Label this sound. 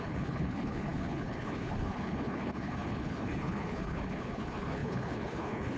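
car interior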